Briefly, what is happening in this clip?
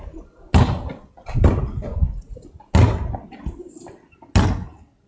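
A football being kicked and bouncing.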